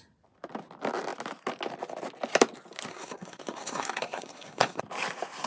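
Cardboard toy box being opened by hand: rustling and scraping of the cardboard as the inner tray slides out, with a few sharp knocks.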